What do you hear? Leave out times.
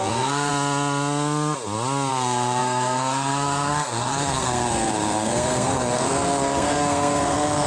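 Two-stroke chainsaw cutting through mahogany logs, its engine note repeatedly sagging under load in the cut and climbing back, with long stretches held at steady full throttle.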